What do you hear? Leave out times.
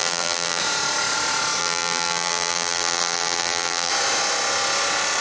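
Makita electric chop saw with a 14-inch diamond blade cutting through 3/16-inch tool steel: a loud, steady grinding whine of the blade in the metal.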